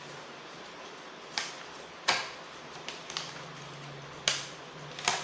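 Headset packaging being handled as the earphones are taken out of their box: several sharp clicks and snaps of card and plastic, the loudest about two seconds in.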